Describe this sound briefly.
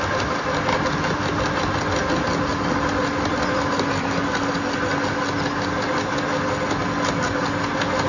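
Garden shredder running steadily while branches are fed in, with occasional crackles and clicks as they are chewed.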